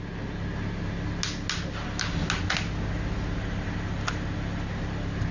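About six sharp, short clicks, most in quick succession in the first half and one more a little later, as a smartphone is handled and worked at by hand on a work mat. A steady low hum runs underneath.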